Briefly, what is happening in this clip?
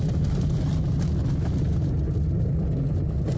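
Car driving on a dirt road, heard from inside the cabin: a steady low rumble of engine and tyres, with a few faint ticks.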